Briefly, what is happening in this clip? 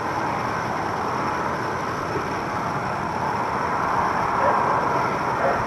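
Steady outdoor background noise, an even rushing sound like distant traffic, with no distinct events from the rabbit.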